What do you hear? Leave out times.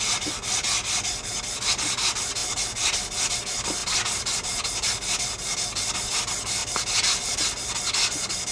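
A strip of 240-grit abrasive is pulled back and forth around a steel crankshaft journal of a 1941 Farmall A engine, a rhythmic scratchy rubbing.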